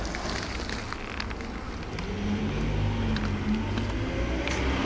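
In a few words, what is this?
car engine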